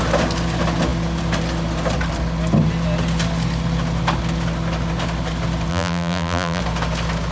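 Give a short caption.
Wooden storm debris cracking and splintering as it is thrown into and crushed in a rear-loader garbage truck's hopper, over the truck's steady engine hum.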